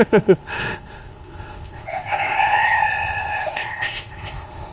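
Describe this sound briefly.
Bantam chickens.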